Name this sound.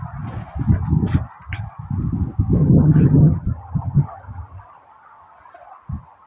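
wind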